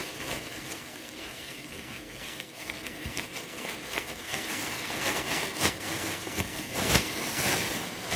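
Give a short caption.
Thin plastic bag crinkling and rustling as it is handled.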